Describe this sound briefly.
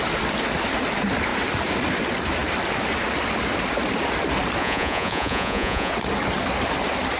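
Steady rush of a stream's running water, with a few scattered crunches of footsteps on dry grass and gravel.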